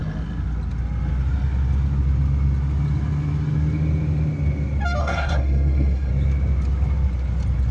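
Jeep engine running steadily, heard from inside the cab on a rough dirt track. About five seconds in, a horn gives one short warbling toot lasting under a second.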